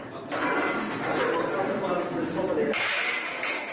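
Loaded barbell and iron plates clinking and rattling as the bar is walked back into the power rack's hooks, with a sharper metallic clank about three seconds in.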